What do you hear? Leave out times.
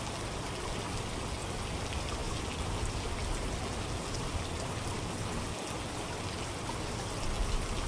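Steady heavy rain falling and pattering on surfaces, an even hiss of countless drops.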